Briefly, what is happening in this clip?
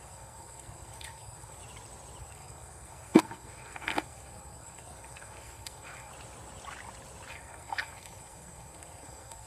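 Hands splashing and squelching in a shallow muddy puddle while fishing by hand, with a few sharp knocks as the catch is dropped into a plastic bucket.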